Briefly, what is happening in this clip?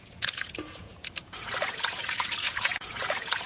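Raw chicken pieces being washed by hand in a metal pot of water: water splashing and sloshing in irregular bursts, with trickling as water runs off the squeezed meat.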